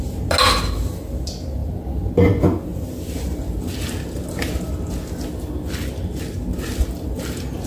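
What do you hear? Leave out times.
Silicone spatula stirring a moist spiced chopped-vegetable mix in a glass bowl: faint soft scraping and squishing.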